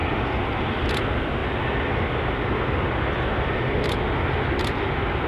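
Airbus A380's four turbofan engines at taxi power: steady jet noise with a low rumble, and a few brief faint clicks.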